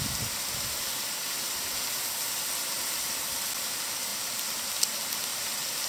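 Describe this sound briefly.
Bread and egg frying in oil in a small pan over a spirit stove: a steady sizzle with faint scattered pops.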